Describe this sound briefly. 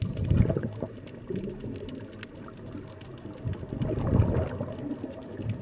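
Scuba regulator breathing underwater.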